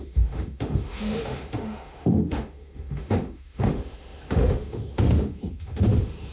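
Footsteps going down carpeted stairs: a run of soft, dull thumps, one every half second or so, the sharpest about two seconds in.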